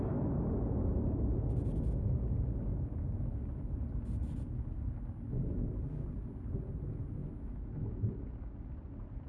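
Horror ambience: a sudden low boom that settles into a deep, thunder-like rumble, slowly fading. A faint high whine runs under most of it, and two brief static crackles come about one and a half and four seconds in.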